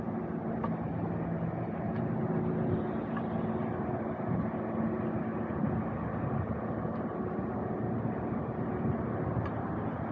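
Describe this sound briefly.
Street traffic.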